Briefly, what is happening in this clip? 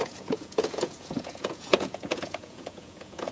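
Scattered clicks, taps and knocks of hands-on work on a car's front end: the plastic front bumper cover and its fixings being handled and fitted.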